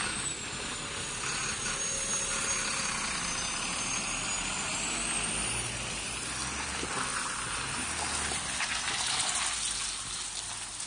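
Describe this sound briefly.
Iveco 480 Euro 5 truck's diesel engine pulling away and driving past, with a high turbocharger whistle over the engine that rises and falls in pitch as the throttle changes.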